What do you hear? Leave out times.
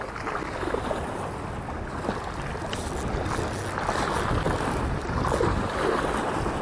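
Choppy reservoir waves splashing against a stone embankment.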